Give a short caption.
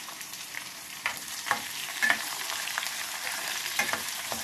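Sliced onions sizzling in hot oil with cumin and mustard seeds in a metal kadhai: the sizzle starts suddenly as the onions drop in and keeps up as a steady hiss. A metal spoon stirring them clinks and scrapes against the pan several times.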